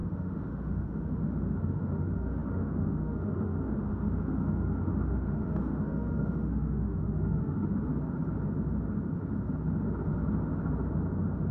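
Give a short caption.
Steady, muffled rumble of a helicopter's rotors and engine, heard through the window glass of a high-rise from far above.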